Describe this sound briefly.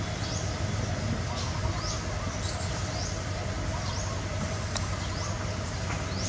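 Steady outdoor background noise with a low hum.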